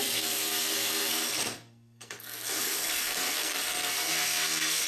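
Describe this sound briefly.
Cordless electric ratchet running down bolts in a transmission case.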